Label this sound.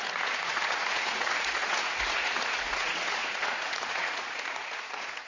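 audience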